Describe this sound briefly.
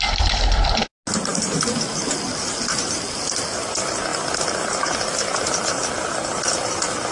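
Underwater recording ambience: a steady hiss with scattered sharp clicks.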